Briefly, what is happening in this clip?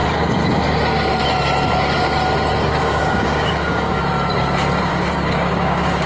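Crawler bulldozer's diesel engine running steadily under load as it pushes and levels earth, with a thin high whine over the low hum.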